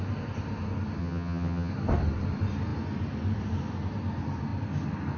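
Steady outdoor background rumble and hiss, with one soft knock about one and a half seconds in.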